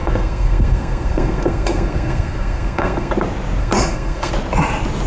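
Scattered clicks and knocks of a screwdriver and hands working on the plastic top housing of a DeWalt DW735 thickness planer while its cover screws are loosened. A few light taps come first, then a stronger knock, and the sharpest click comes about three and a half seconds in. A low steady hum runs underneath.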